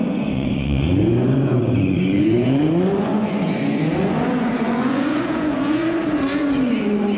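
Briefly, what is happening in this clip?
Audi R8 V10 Plus's 5.2-litre V10 revving up and falling back over and over through its aftermarket exhaust as the car spins donuts, with the tyres squealing and skidding.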